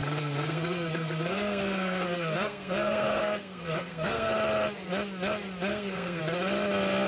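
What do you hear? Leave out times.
Drag-racing motorcycle engine revved in repeated short throttle blips.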